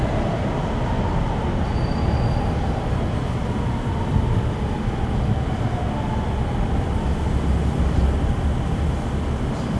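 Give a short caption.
Steady low rumble of distant traffic.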